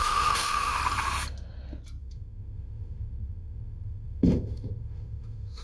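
Aerosol can of brake cleaner spraying into the exhaust port of a small four-stroke cylinder head, a short puff then a steady hiss of about a second and a half, to test whether the exhaust valve seat leaks. About four and a half seconds in, a single sharp knock.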